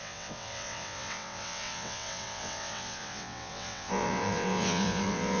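Motorised knapsack sprayer's pump motor running with a steady hum that gets louder about three and a half seconds in, while the sprayer is in use.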